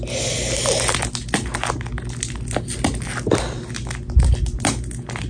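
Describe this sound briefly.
A trading card booster pack being torn open and handled, its wrapper crackling irregularly with sharp clicks and short tearing sounds.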